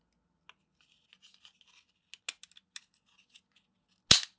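Light clicks and scrapes of a Hi-Capa airsoft pistol's guide rod, recoil spring and short-stroke buffers being worked into the slide by hand. One sharp, loud click comes a little past four seconds in as the assembly seats in the slide.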